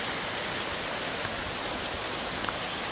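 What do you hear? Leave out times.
Steady rain falling on trees, leaves and ground: an even, unbroken hiss with no let-up.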